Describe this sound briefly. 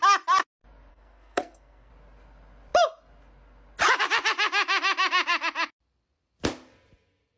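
Several bouts of fast, high-pitched staccato laughter, each a rapid run of short pulses.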